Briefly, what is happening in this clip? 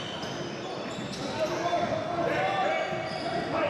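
Indoor basketball game sounds in a reverberant gym: a basketball bouncing on the hardwood court, short high sneaker squeaks, and players and spectators calling out.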